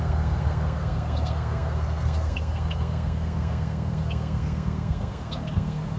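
A steady low engine hum, easing slightly near the end, with a few short faint bird chirps over it.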